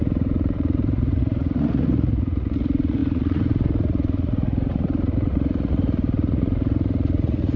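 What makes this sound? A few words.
dirt bike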